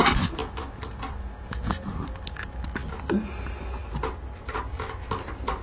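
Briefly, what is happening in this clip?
Handling noise as the camera is moved and set down on the floor: scattered light taps and rustling.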